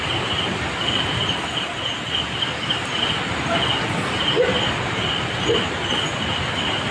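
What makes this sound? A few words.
insects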